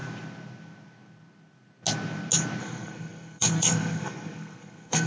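A few faint computer mouse button clicks, some in close pairs.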